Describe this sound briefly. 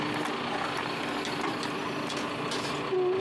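John Deere 6330 tractor running steadily, heard from inside its cab.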